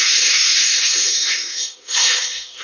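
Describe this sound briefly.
Short hissing bursts that start and stop irregularly.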